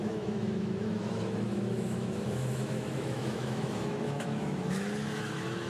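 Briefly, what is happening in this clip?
A pack of speedway stock cars racing, several engines running loud together, their pitches rising and falling as the cars accelerate and back off.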